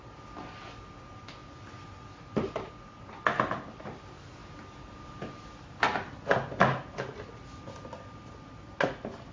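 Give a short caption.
A plastic mandoline slicer and vegetables being handled on a wooden table: irregular clicks and knocks, some in quick clusters, over a faint steady high tone.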